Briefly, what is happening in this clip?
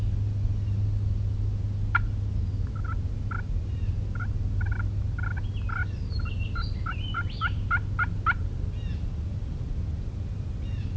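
Wild turkey calling: two single sharp notes.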